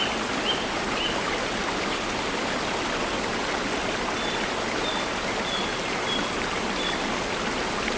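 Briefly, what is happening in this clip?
Steady rushing noise like running water, with faint bird-like chirps in short runs at a few points.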